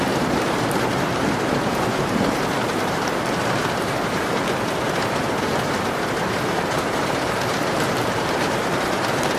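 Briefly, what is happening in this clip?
Steady rain falling, an even hiss with scattered drop ticks.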